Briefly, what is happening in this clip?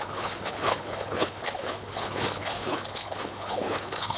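Freezer frost being scraped up by hand and bitten and chewed close to a clip-on microphone.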